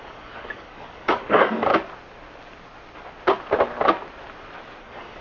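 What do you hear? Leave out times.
Clicking from the switches and apparatus of the laboratory trucking game.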